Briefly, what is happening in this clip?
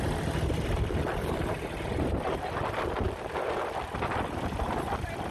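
Kubota compact tractor's diesel engine idling steadily.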